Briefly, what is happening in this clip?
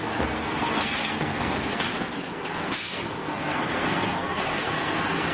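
Heil 7000 automated side-loader garbage truck working its hydraulic arm to grab, lift and dump a trash cart, its diesel engine running steadily under load. A few sharp knocks sound from the arm and cart.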